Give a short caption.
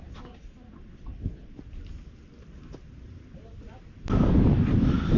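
Wind on the microphone at the seashore.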